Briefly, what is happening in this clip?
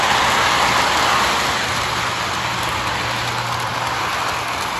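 Lionel O-gauge toy train rolling on its track: a steady rolling whir of wheels and motor, with a faint hum.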